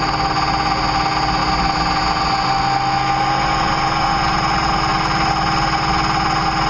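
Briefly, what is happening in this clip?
Electric RC helicopter, an Align T-Rex 550E, heard from its own onboard camera in flight. Its motor and gear train give a steady high whine over a low rotor hum, and the pitch stays nearly constant throughout.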